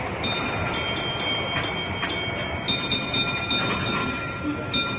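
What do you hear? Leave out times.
Model train of maroon coaches running past close by on a curved track.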